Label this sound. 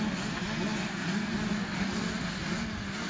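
motocross bikes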